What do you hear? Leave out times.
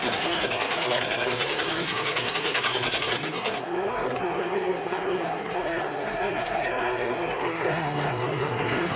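Propeller aircraft engines droning, a steady hum of several tones that waver slightly in pitch.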